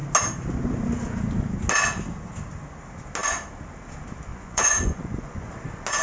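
Five heavy metal-on-metal blows, about one every one and a half seconds, each with a short ring: a steel pipe rammed down onto a truck's steering knuckle during kingpin replacement.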